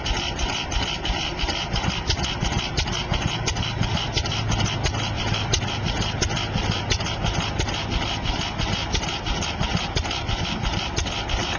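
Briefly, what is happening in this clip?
Fairbanks Morse flywheel engine fuelled by wellhead gas, running steadily as it drives an oil well pump. Its beat comes through as a quick, even clatter of knocks.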